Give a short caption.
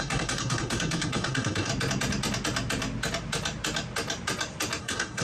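Electric starter of a Polaris Scrambler 50's small two-stroke engine cranking with a rapid clicking, struggling to turn the engine over because the cylinder is full of oil, with a compression gauge threaded into the spark plug hole.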